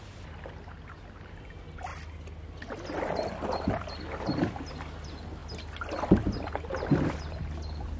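Wooden canoe paddle strokes: the blade dipping and pulling through the water with splashes and drips, several strokes starting about one and a half seconds in, a few of them sharper and louder.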